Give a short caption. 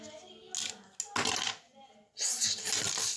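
Small hard objects clattering.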